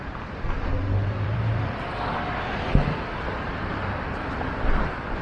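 City street traffic: car engines and tyres running by in a steady wash of noise, with loud low thumps about half a second in and again near the end.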